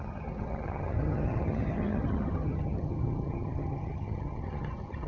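A car passing the bicycle: its engine and tyre noise swells about half a second in, holds for a few seconds with a faint steady hum, and fades away near the end.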